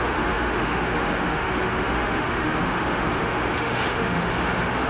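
Steady mechanical running noise, a constant hum and hiss that holds level without rising or falling, with a few faint light ticks about four seconds in.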